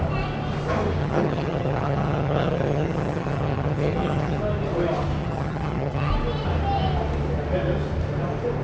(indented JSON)
{
  "title": "neoscenes: tunnel under George Street",
  "date": "2009-11-27 05:35:00",
  "latitude": "-33.88",
  "longitude": "151.20",
  "altitude": "25",
  "timezone": "Australia/NSW"
}